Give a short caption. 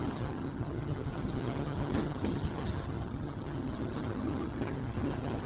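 Wind buffeting the microphone over sea waves washing against the rocks.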